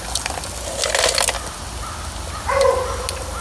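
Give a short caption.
Molten lead and char pouring from a burnt tin can held in pliers into a lead melting pot.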